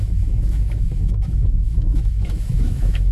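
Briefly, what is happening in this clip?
A car driving slowly on a rough dirt road, heard from inside the cabin: a steady low rumble of engine and tyres, with occasional light knocks and rattles.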